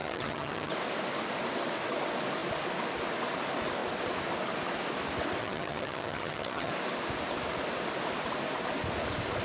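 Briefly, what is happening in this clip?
Steady rushing of a shallow river flowing over rocks.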